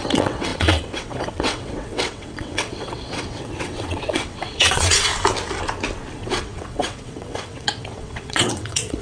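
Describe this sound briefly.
A person eating: chewing and crunching mouthfuls of food, with a steel spoon clinking and scraping against steel plates in irregular sharp clicks.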